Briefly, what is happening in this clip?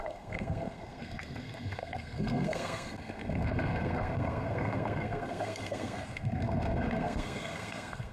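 Water heard through an underwater camera.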